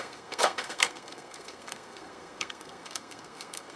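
Handling of a plastic Nerf blaster: a few sharp plastic clicks and knocks in the first second, then lighter scattered ticks.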